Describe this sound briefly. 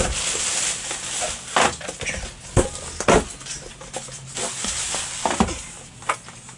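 A cardboard box being opened and a plastic-wrapped thickness planer unpacked: cardboard and plastic wrap rustling and crinkling.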